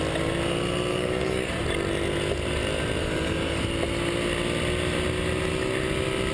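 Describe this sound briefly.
Small motor scooters running as they are ridden.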